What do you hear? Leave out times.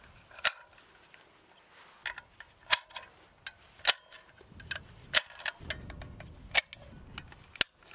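A cardboard box of .223 cartridges being opened and rustled.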